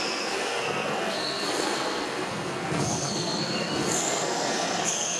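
Squash shoes squeaking on the hardwood court floor during a rally: many short, high squeaks following one another as the players dart and stop, over steady background noise.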